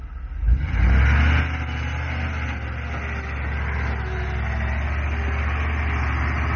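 Vehicle engine running steadily. It comes up about half a second in and cuts off abruptly near the end.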